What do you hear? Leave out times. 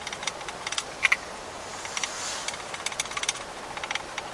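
Wooden strips being handled and laid against each other on a workbench during a glue-up: scattered light clicks and knocks.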